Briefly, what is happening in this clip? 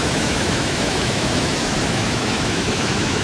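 A waterfall plunging into a pool: a steady rush of falling water.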